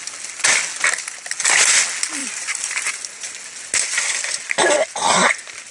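A machete striking bamboo stems: two sharp knocks about three seconds apart, with bamboo culms and dry leaves rustling between them.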